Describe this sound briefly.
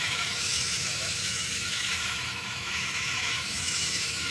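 Water spraying from a garden hose onto potted plants, a steady hiss that swells and eases in a slow repeating pattern as the spray is swept back and forth.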